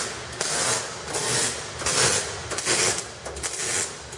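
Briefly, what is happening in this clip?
Wire-feed (MIG) welder stitch-welding steel exhaust tubing.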